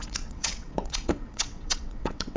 Sound effects > Natural elements and explosions
Background percussion created for food fight on the album SDNNFY without any added effects
beatbox, human, mouth, raw, Sample, unprocessed